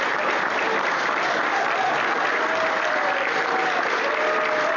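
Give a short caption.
Audience applauding, a dense, steady clapping that holds at the same level throughout.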